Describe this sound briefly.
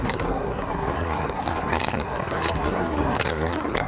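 Road bike riding on asphalt, heard through a bike-mounted camera: a steady rush of wind and tyre noise with a deep rumble, broken by frequent small rattles and clicks.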